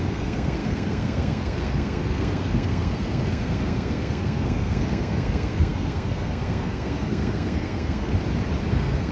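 Mountain river in heavy flood: a steady, deep rush of muddy floodwater churning and breaking against the bank.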